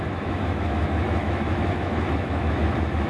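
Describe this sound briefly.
Alsthom diesel-electric locomotive running steadily with a strong low hum as it creeps forward at the head of its train.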